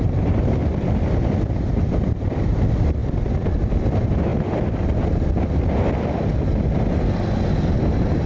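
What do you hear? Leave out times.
1985 Harley-Davidson Sportster 1000 Ironhead's air-cooled V-twin running steadily while the bike cruises on the road.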